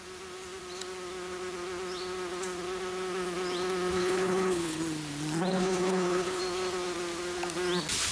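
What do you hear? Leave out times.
A flying insect buzzing close by at one steady pitch, growing louder as it nears the microphone.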